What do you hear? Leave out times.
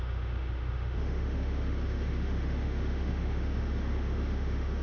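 TYM 574 tractor's diesel engine running steadily while the tractor moves a truss on its front-loader pallet forks.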